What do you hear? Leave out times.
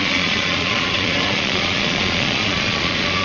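Weinig four-sided moulder running as boards are fed through, a steady loud machine whine over the rushing of the cutterheads and dust extraction.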